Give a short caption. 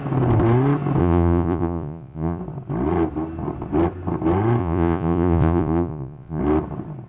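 BMW XM's twin-turbo V8 being revved at a standstill in a series of short blips, each rise in pitch falling straight back to idle, with occasional sharp pops from the exhaust.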